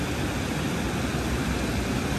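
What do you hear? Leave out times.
Steady rushing of river water spilling over a small weir, a constant even noise.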